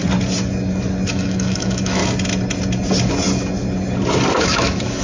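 Axial SCX10 III electric RC rock crawler climbing slowly over rocks: a steady low motor-and-gear hum, with a brief louder scrape about four and a half seconds in.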